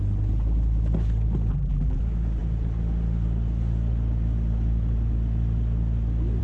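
Outboard motor of an aluminium jon boat running steadily at speed, with the rush of water and wind along the hull and a couple of knocks about a second in.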